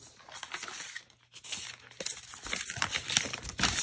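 Handling noise: rustling and crinkling with many irregular small clicks and taps, busier and louder in the second half.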